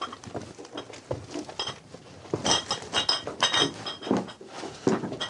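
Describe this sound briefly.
Shuffling footsteps and handling noise, with irregular knocks and small metallic clinks scattered throughout.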